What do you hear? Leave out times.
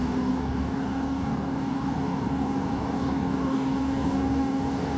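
Deutz-Fahr Agrolux 80 tractor running under load and driving a PTO-powered Celikel Challenger 3 forage harvester that is chopping standing maize and blowing silage through its spout.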